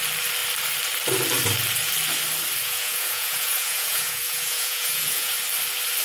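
Bottle gourd leaves and stems sizzling in hot oil in a wok while being stirred, with a steady hiss from their released moisture. There is one louder knock about a second in.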